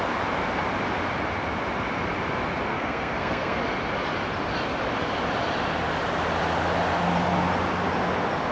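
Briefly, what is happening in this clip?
Sm6 Allegro electric high-speed train moving away along the track.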